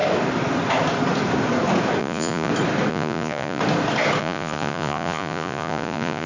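Light irregular clicks and clinks of brass gas fittings and a steel adjustable wrench being handled: a plug threaded onto a shutoff valve by hand, then the wrench set on the fitting. A steady background noise runs under the clicks.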